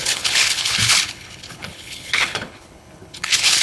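A sheet of tracing paper rustling and crinkling as it is handled and laid flat over a drawing, in three brief bursts with quieter gaps between.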